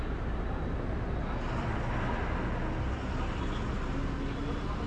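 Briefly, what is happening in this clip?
Steady low rumble of a diesel coach engine idling close by, mixed with road traffic noise.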